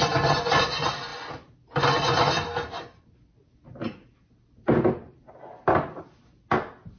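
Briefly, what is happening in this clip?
Dried Sichuan peppercorns rattling and sliding across a dry ceramic nonstick frying pan as they go in and are shaken to toast.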